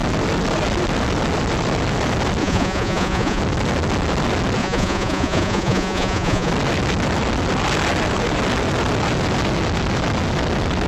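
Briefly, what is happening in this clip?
Loud, steady rumbling noise with heavy distortion; the recording is overloaded and clipped throughout, with no clear speech standing out from it.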